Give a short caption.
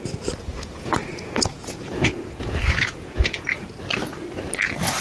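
Scattered soft crunches and clicks.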